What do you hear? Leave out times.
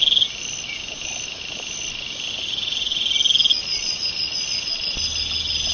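Night insects chirping in regularly repeating pulses.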